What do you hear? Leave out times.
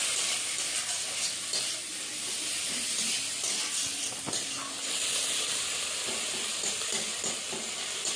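Sliced onions and green chillies sizzling in hot oil in a kadai, frying the base for a masoor dal tarka. A steel spatula scrapes and clinks against the pan with frequent short strokes over the steady sizzle.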